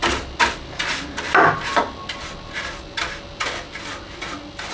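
A dry bristle computer brush scrubbing over the plastic front of a desktop PC case in quick, short strokes, about three a second, while drying and buffing it. One stroke about one and a half seconds in is louder, and the later strokes are fainter.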